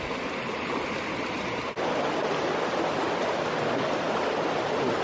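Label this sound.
creek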